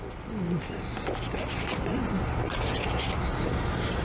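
A man chewing a bite of hamburger wrapped in lavash bread: faint mouth and chewing noises with a few short sharp clicks, and a brief low murmur about half a second in.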